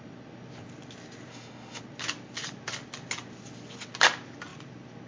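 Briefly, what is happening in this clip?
A tarot deck being shuffled by hand.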